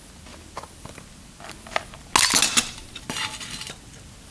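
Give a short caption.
Steel hand tools working on a pressed-tin toy boat hull as its bent tabs are pried and levered open.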